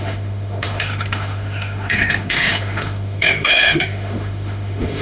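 Metal cooking utensils clinking and clattering against cookware: a few light clicks, then two short bursts of clatter about two and three and a half seconds in.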